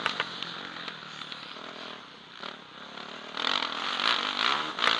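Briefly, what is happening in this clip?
Motocross bike engine heard from the rider's helmet camera, revving hard and easing off over and over as the rider accelerates and shuts off around the track, its pitch climbing and falling.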